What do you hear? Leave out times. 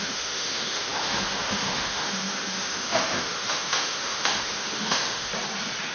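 Battery-powered Plarail toy trains running on plastic track: a steady whirring hiss of small motors and wheels, changing as the shot changes, with occasional sharp clicks.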